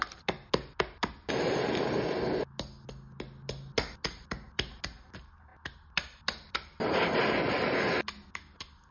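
Quick-cut kitchen prep sounds: a string of sharp taps and clicks of a wooden spatula in a glass bowl and food set down on a wooden cutting board. Twice a steady hiss cuts in for just over a second, about one and a half seconds in and again about six and a half seconds in.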